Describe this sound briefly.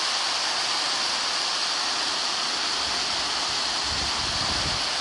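Heavy rain pouring steadily as a dense, even hiss.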